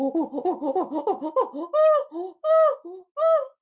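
A woman's imitation of a chimpanzee pant-hoot: low hoots build into quick rising in-and-out pants, then three loud, higher hoots near the end. It is offered as a chimpanzee self-introduction, meaning 'me, Jane'.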